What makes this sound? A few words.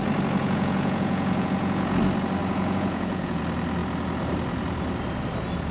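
tractor engine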